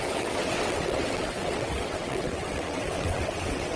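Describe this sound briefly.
Sea surf washing against the boulders of a rock jetty, with wind buffeting the microphone in low gusts.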